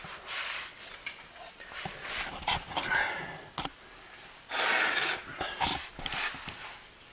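Irregular breathy exhalations with scuffing and handling noise as a person works himself into position under a truck, with a sharp click a little before the middle.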